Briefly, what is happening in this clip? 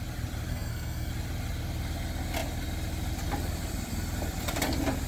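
A BMW 323ci's straight-six engine idling as the car creeps forward off a flatbed trailer.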